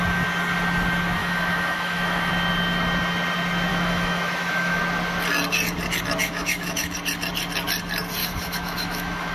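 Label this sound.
slag chipping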